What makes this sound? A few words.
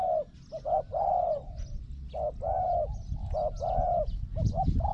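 dove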